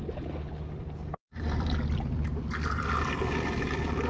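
Seawater pouring and trickling into a sportfishing boat's live-bait tank, the pour loudest from about two and a half seconds in, over the steady hum of the boat's engine. It opens with a few sharp knocks, and the sound cuts out for a moment partway through.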